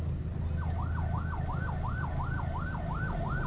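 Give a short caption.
Ambulance siren in a fast yelp.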